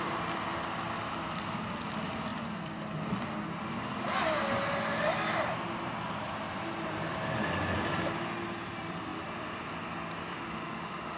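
Heavy logging machines' diesel engines running steadily, with a loud hiss for about a second and a half near the middle.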